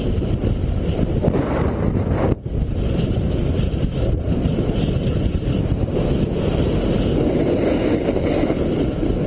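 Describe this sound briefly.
Steady wind rumble on the microphone of a camera moving fast down a groomed ski run, mixed with the hiss of sliding over packed snow.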